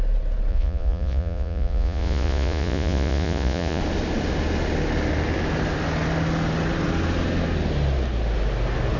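A Land Rover engine running low and muffled. About two seconds in, a steady rush of splashing water takes over as a Land Rover Defender drives through a shallow river ford, its engine note climbing and then dropping back near the end.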